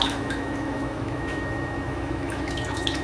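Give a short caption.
Water dripping and splashing in a bathtub in three short clusters of clicks and small splashes, over a steady background hum.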